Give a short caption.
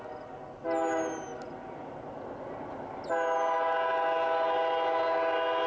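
Approaching diesel freight locomotive's multi-chime air horn sounding a grade-crossing signal: a long blast, a short one.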